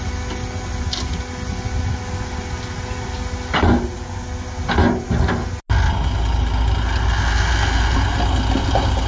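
Heavy earthmoving machinery running with a steady low rumble, with two loud knocks a little over a second apart near the middle. The sound then breaks off abruptly and picks up again as a louder, steady machine noise.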